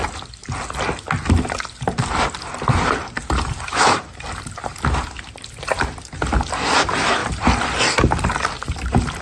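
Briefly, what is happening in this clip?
Gloved hands squishing and turning raw chicken pieces in a thick spiced tandoori marinade, a wet squelching and slapping.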